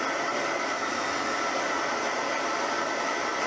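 Homemade miniature jet engine running steadily: a loud, even rush of noise with a faint high whine, its exhaust burning with a blue flame.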